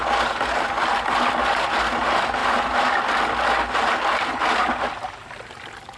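Gold-stripping liquid sloshing and churning in a tall plastic bucket as a stainless steel mesh basket of scrap is jerked rapidly up and down in it. This vigorous agitation speeds the stripping. It stops about four and a half seconds in.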